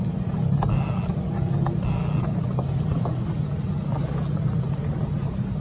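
Steady low rumble of a running engine, loud and unchanging. A few short, high rising chirps sound over it, about half a second in, past the midpoint and near the end.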